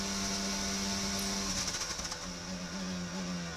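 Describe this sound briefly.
Onboard sound of an IndyCar's Honda 2.2-litre twin-turbo V6 at racing speed, with wind rush.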